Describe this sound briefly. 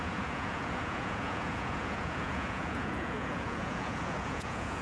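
Airliner cabin noise heard from a passenger seat: a steady, even roar of engines and rushing air with no change in level.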